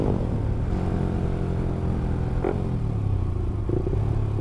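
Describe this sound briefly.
Bored-up Yamaha MX King single-cylinder motorcycle engine heard from the saddle while riding.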